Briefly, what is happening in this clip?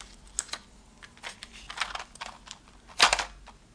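Plastic blister pack of tablets crinkled and clicked between the fingernails close to the microphone.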